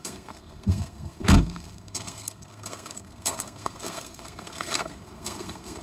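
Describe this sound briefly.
Several sharp thunks and clicks from RV doors and latches being opened and shut.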